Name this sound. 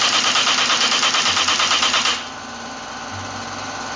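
impact wrench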